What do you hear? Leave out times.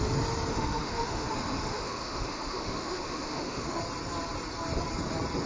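Steady rushing wind and road noise on an action camera's microphone while riding a bicycle, with a faint steady hum underneath.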